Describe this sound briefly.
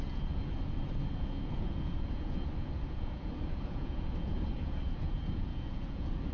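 Cabin running sound of a JR East 701 series electric multiple unit under way: a steady low rumble of wheels on rail and car body that swells and eases, with a faint steady high whine.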